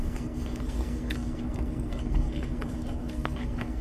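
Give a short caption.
Close-miked chewing and wet mouth sounds of a person eating deep dish supreme pizza, with many small scattered clicks over a steady low hum.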